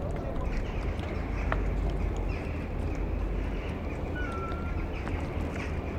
Harbor at twilight with fishermen birds and boats. ORTF with Oktava Mics.
By Jérome NOIROT & Clément Lemariey - SATIS Dpt University of Provence
16 March 2012, 19:00